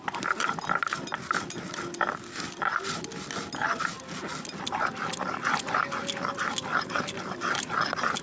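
Stone roller rubbed back and forth on a flat stone grinding slab (shil-nora), crushing dry-roasted whole spices: a gritty scraping stroke repeated about three times a second, with small knocks of stone on stone.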